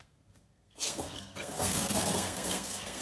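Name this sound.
pet pen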